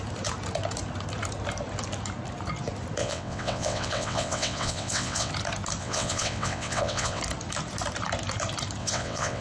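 Silicone whisk beating eggs and sugar in a glass bowl: quick wet stirring with many light, irregular clicks of the whisk against the glass, several a second. The mixture is being beaten until the sugar dissolves into the eggs.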